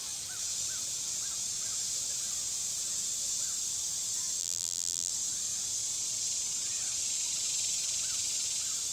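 Cicadas on the shore in a steady high-pitched buzzing chorus, with many short faint bird calls over it and a low rumble underneath.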